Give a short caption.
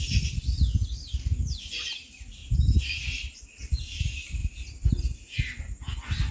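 Wild birds chirping and calling repeatedly.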